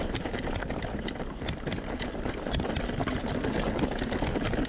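A mountain bike rolling fast over a rough trail: a steady rumble of tyres and wind with a dense run of small rattling clicks.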